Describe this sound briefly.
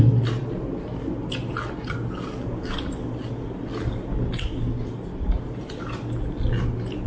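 Close-up chewing and mouth sounds of people eating rice and mutton curry by hand, with frequent small clicks.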